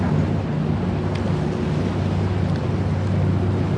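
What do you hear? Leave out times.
Dog barking.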